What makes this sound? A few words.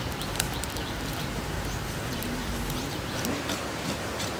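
knife scraping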